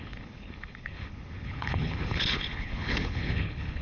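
Wind rushing over the microphone of a camera mounted on a paraglider's harness in flight: a steady low buffeting, with a sharp knock a little under two seconds in and a short rustle about half a second later.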